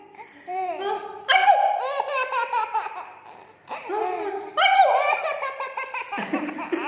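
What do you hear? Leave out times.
Baby laughing: high-pitched belly laughs coming in several bouts with short pauses between.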